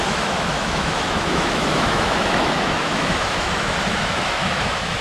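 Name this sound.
ocean waves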